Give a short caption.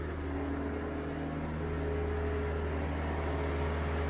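City street traffic on wet pavement.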